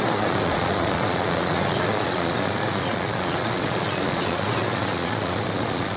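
Steady outdoor background noise: an even hiss with a low steady hum underneath, and no distinct handling sounds.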